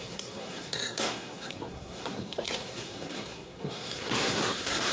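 Paper towel rubbing over mirror glass in several scrubbing strokes, the longest near the end, wiping off excess moulding glue.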